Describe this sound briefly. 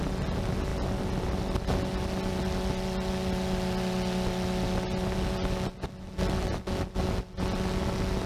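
Quadcopter drone's motors and propellers running with a steady whine, heard from the drone's own camera.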